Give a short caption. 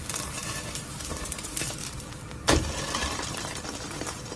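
Butter sizzling under a slice of French toast frying in a nonstick frying pan, a faint steady hiss with scattered small pops. A few sharper clicks stand out.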